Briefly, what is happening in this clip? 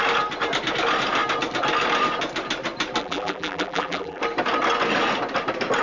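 Steam road engines running close by.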